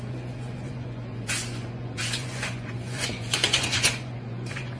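A cat scrabbling on a tile floor and batting at scraps of paper: a run of quick, rustling scuffles from about one and a half seconds in to about four seconds in, loudest near the end of the run, over a steady low hum.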